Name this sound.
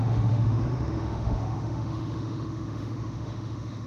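motor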